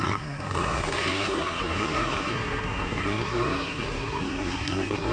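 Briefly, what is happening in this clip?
Vintage Honda XR100 dirt bike's air-cooled four-stroke single-cylinder engine at race pace, revs climbing and falling as it shifts up and down through the gears.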